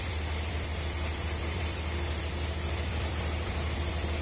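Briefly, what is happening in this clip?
Large band sawmill running and sawing a trembesi (rain tree) log: a steady, loud machine drone with a high hiss.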